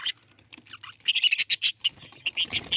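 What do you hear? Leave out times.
A flock of budgerigars chattering and chirping in quick, overlapping bursts, with a few low thumps.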